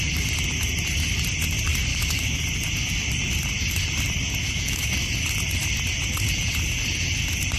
Soundscapes > Nature
This soundscape captures 4 minutes of the ambiance of a campfire at night with crackling of the wood burning and nature sounds in the background.